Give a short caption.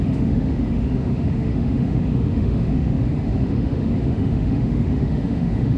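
Airliner cabin noise during the final approach: a steady low roar of the jet engines and rushing air, heard from inside the cabin, with a faint steady high whine.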